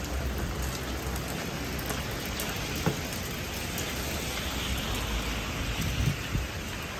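Heavy rain falling on a city street, a steady hiss with a low rumble underneath and a single sharp tick about three seconds in.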